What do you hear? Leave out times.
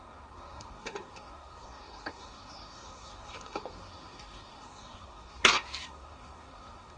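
Garden spade being driven into soil and worked, giving sharp scraping chops at irregular intervals.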